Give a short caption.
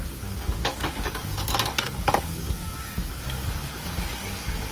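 Chive and vegetable stir-fry sizzling steadily in a frying pan on a portable gas stove.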